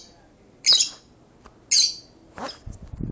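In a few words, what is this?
lovebird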